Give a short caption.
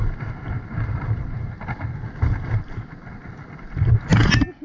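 Water lapping and wind rumbling on the microphone while a hooked ebek, a trevally, is played at the surface.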